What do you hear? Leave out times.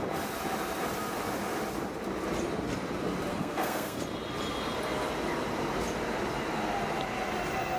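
Hong Kong double-decker electric tram running on street track, heard from on board: a steady rumble and rattle of the car and its wheels on the rails.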